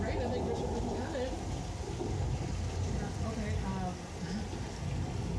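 Artificial rain from overhead sprinklers falling, a steady rushing noise over a low rumble, with scattered voices.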